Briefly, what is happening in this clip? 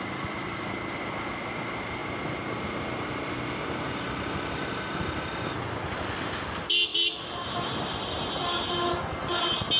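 Steady wind and road rush from riding a motorbike, broken by several short vehicle-horn toots.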